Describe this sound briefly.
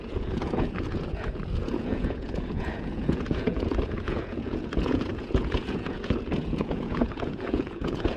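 Mountain bike riding fast down a rooty dirt trail: a continuous rush of tyres on dirt, with constant rattling and clicking of the bike over roots and bumps.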